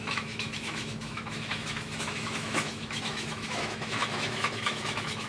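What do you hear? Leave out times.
Epoxy resin and hardener being stirred by hand in a mixing cup: irregular scraping and rubbing as the stirrer works the mix and scrapes the cup's sides to blend in the darker hardener, over a steady low hum.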